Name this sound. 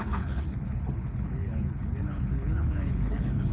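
car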